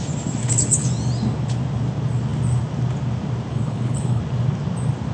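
Chestnut-backed chickadee giving high, thin calls: a quick cluster of short notes with falling glides about half a second in, then a few faint single chirps. A steady low hum runs underneath.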